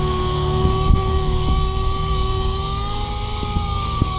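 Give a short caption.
Air-powered dual-action (DA) sander running against a brake rotor, scuffing off the surface rust.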